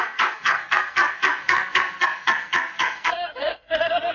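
A man's hearty laugh: a fast, even run of 'ha's, about four a second, which breaks off about three and a half seconds in. A wavering, warbling voice-like sound starts near the end.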